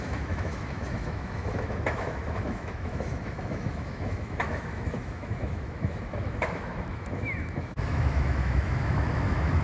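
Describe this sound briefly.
Kagoshima City Tram low-floor streetcar running on street track, its wheels clicking over the rails.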